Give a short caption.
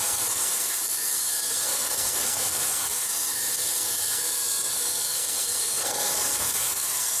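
Homemade turbocharger gas turbine jet engine running steadily: a loud rushing hiss of air and combustion with a faint whine that drifts in pitch.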